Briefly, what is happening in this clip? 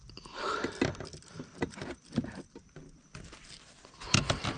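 Unhooking a bass in a plastic kayak: irregular knocks and bumps against the hull, with metal clinks from the lure's hooks and a pair of pliers.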